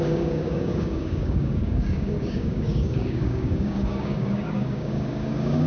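Street ambience: indistinct voices of passers-by over a steady low rumble, with a car engine running.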